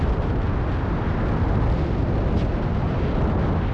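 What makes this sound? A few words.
wind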